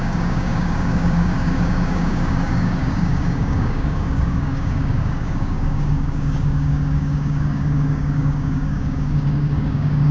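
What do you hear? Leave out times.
ED4M electric train standing with its underfloor equipment running: a steady low hum whose tone drops out and returns several times.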